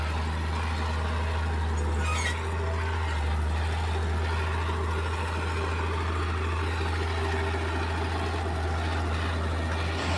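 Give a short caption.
Heavy earthmoving machinery's diesel engine running steadily.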